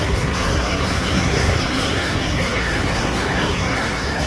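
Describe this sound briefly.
Birds chirping here and there over a steady low rumble of outdoor background noise.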